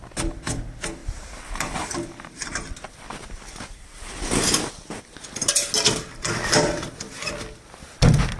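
Scattered metallic knocks, clicks and clunks of parts being handled at the truck's side tank, with two heavier thumps near the end.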